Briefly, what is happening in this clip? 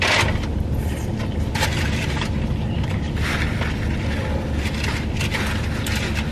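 Close-up eating sounds of a sandwich being bitten and chewed.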